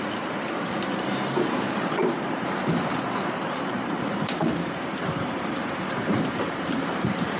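Steady outdoor background noise at a railway level crossing while the barriers come down, with a few light clicks and knocks.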